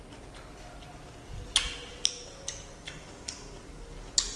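Close-miked chewing of fresh pineapple: a series of sharp, wet mouth clicks and crunches, irregularly spaced, the loudest about two seconds in and again near the end.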